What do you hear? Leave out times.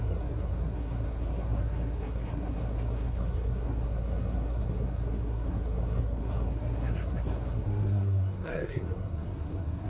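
Large tractor-driven wheat thresher running steadily under load as wheat bundles are fed in, together with the Massey Ferguson 260 tractor powering it: a continuous loud mechanical drone.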